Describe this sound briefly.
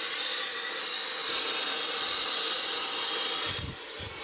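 Gas torch flame hissing steadily as it heats the inside of a cast iron cylinder casting to expand the bore around a stuck valve sleeve.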